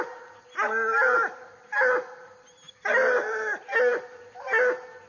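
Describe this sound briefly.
Walker coonhounds barking at a caged raccoon.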